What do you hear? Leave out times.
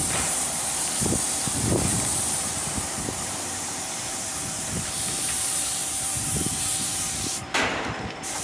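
Airless paint sprayer on a pole extension spraying paint onto siding.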